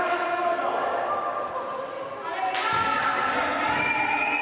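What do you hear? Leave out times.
Basketball bouncing on a wooden gym floor during play, with players' and spectators' voices calling out, echoing in a large sports hall.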